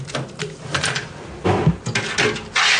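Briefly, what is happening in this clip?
Metal skimmer and wire strainer working jalebis in a large metal wok: irregular splashes of liquid and scrapes and knocks of metal on the pan.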